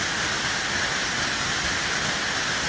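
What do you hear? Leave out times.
Flash-flood river water rushing past in a steady, unbroken torrent.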